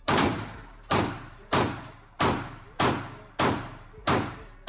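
Pistol shots fired at a steady pace, about eight in all, roughly two-thirds of a second apart, each ringing off the walls of an indoor range.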